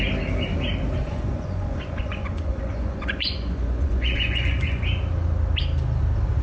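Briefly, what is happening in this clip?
Red-whiskered bulbul singing in its cage.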